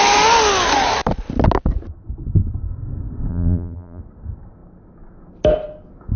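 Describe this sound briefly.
Portland 14-inch 9-amp electric chainsaw running under load as it cuts through an overhead branch.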